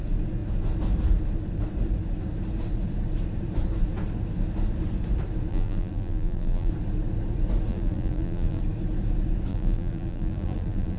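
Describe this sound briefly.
Inside a KiHa 40 diesel railcar on the move: its original, non-direct-injection DMF15HSA diesel engine runs with a steady drone over the rumble of the wheels, with occasional faint clicks of the wheels passing rail joints.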